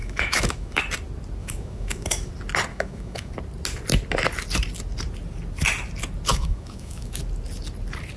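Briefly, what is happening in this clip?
Small plastic bottles of glitter and sequins tapped and shaken over a tray of slime.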